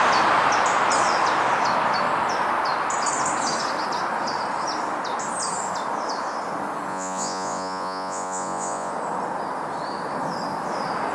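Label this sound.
bird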